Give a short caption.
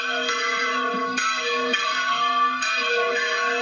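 Church bell ringing in quick, even strokes, with the bell's ringing hum carrying on between strikes.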